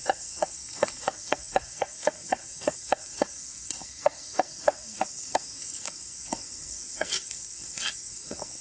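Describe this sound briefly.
Cleaver chopping a peeled bamboo shoot on a wooden chopping block.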